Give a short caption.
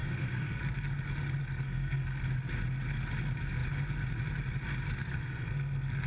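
Micro stock dirt-track race car's engine running hard and fairly steadily as the car laps, heard from inside the cockpit, with small rises and dips in pitch.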